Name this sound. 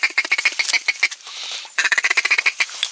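duck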